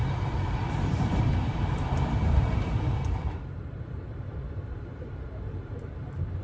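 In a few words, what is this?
train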